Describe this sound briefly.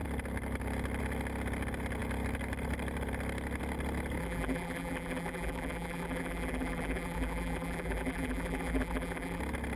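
Motor and propeller of a remote-controlled aircraft, heard close up from the onboard camera, running steadily under wind rush.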